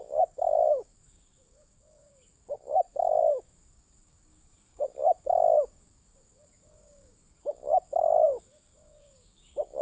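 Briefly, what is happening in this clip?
Spotted dove cooing.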